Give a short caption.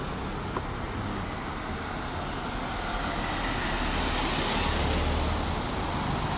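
Road traffic.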